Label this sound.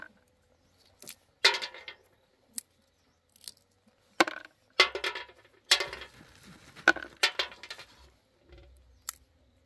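knocking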